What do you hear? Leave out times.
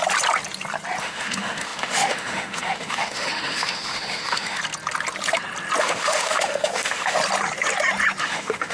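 Miniature dachshund splashing and snapping at the water in a shallow plastic wading pool, irregular splashes and bites, with a garden hose trickling water into the pool.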